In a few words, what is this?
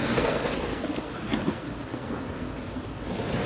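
ocean waves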